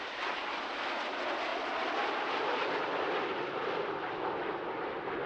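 Aermacchi MB-339 jet trainers' Rolls-Royce Viper turbojets, a loud jet roar that swells up in the first moment and then holds steady, its pitch sinking slowly.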